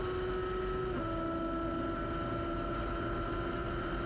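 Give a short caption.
Thunder Roadster race car engine at full throttle on a straight.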